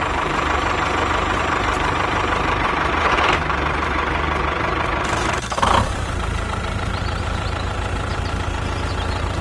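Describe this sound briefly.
Miniature toy tractor running as it hauls a log trailer through sand.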